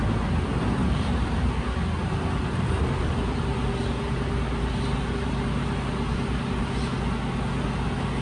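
Diesel engine of a Mercedes-Benz rear-loading garbage truck idling while it stands, a steady hum that settles into an even drone about two seconds in.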